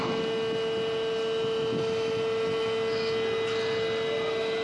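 Steady electric hum of a container crane's machinery while the spreader is in motion: one strong even tone with fainter higher tones above it. A light knock comes just after the start, and a couple of faint clicks follow.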